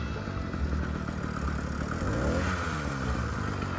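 Motorized bicycle's small engine running steadily at riding speed, with wind buffeting the microphone in a low, pulsing rumble.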